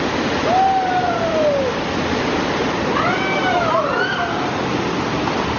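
Waterfall pouring steadily into a pool, with people calling out over the rush a few times.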